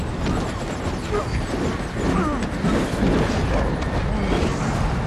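Film fight soundtrack: a steady low train rumble under grunts and scuffling as two men struggle among carriage seats, with scattered knocks.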